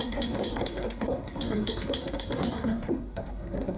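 One-handed trigger bar clamp being squeezed shut, its trigger clicking in a quick run of about four clicks a second that fades out about three seconds in.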